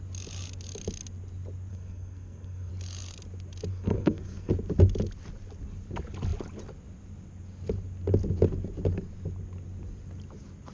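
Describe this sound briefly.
Fishing reel working against a hooked yellowfin tuna.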